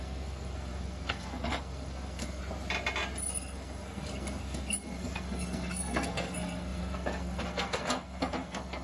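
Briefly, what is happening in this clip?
Kobelco SK140 excavator's diesel engine running steadily as the tracks, boom and arm are worked hydraulically, with scattered clanks and knocks from the moving steel, one sharper knock late on.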